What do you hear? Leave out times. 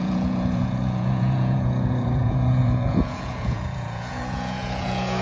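Hangar 9 Carbon Cub FX-3 radio-controlled model airplane's motor and propeller running in flight.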